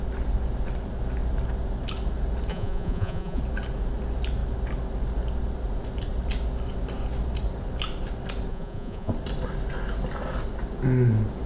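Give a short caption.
Close-miked chewing of a mouthful of burrito: irregular wet clicks and smacks of the mouth over a steady low hum.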